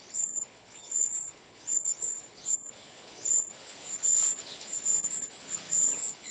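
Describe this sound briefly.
Wren nestlings begging.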